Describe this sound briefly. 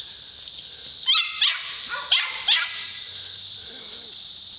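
Poodle barking in short clusters of sharp barks while herding goats, over a steady high hiss.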